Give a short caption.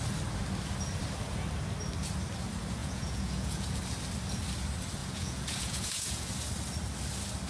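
Forest ambience.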